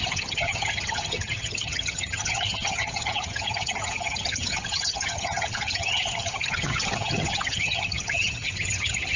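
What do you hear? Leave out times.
Small stone waterfall of a bird pond trickling steadily over stacked flat rocks into a shallow pebble pool, with a few sharper drips and splashes now and then.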